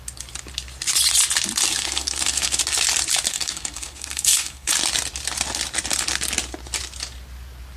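Foil wrapper of a Magic: The Gathering collector booster pack being torn open and crinkled by hand: a run of sharp crackles lasting about six seconds, loudest around one and a half and four and a half seconds in.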